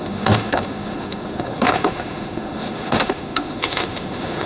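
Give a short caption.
A 1060 carbon steel katana chopping into a thin tree trunk.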